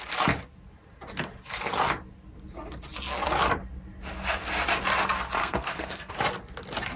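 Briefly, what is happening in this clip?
Plastic sheet-protector pages of a ring binder being turned and handled by hand.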